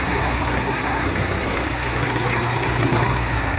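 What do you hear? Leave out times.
Voltas forklift engine running steadily at low revs while the truck works a pallet into the container.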